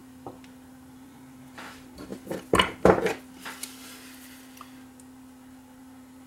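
Handling noise at a workbench: a short run of clicks and clatter about two and a half seconds in as small switch parts and a pair of needle-nose pliers are handled, over a faint steady hum.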